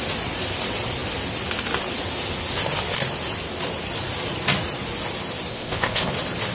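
Doe rabbit rummaging in shredded paper nesting material at her nest box, a soft rustling with sharper crinkles about three and six seconds in; she is gathering material for her nest. A steady high hiss runs underneath.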